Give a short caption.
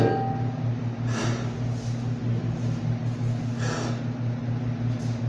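A man breathing hard while recovering after a weightlifting set.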